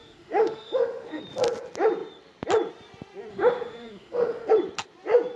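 Kangal-type Anatolian shepherd dog barking repeatedly at a drone hovering close overhead, about two deep barks a second. The barking is a hostile reaction to the drone.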